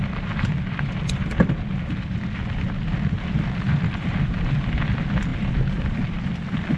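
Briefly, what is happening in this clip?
Wind buffeting the microphone of a camera on a moving mountain bike, a heavy low rumble, with the tyres running over a dry dirt and gravel trail and scattered clicks and rattles from the bike.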